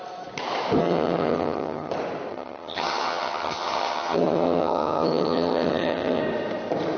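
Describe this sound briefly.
Pelota ball hitting the walls and floor of an indoor court during a rally: a series of sharp cracks at irregular intervals, each echoing around the hall. Short high squeaks of shoes on the court floor and some players' voices come between the hits.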